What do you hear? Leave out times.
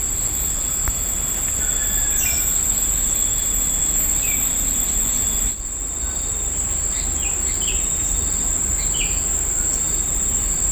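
A steady high-pitched drone of insects.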